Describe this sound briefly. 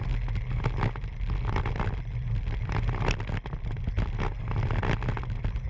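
Bicycle rolling fast down a rough dirt road: wind rumbling on the handlebar-mounted camera's microphone over tyre noise on the dirt, with frequent rattles and knocks from the bumps.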